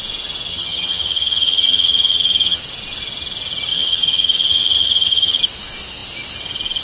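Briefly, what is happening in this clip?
Insects chirping in a steady night chorus.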